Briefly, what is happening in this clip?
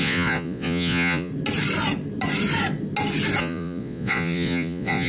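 Steel kitchen knife blade stroked back and forth across a whetstone.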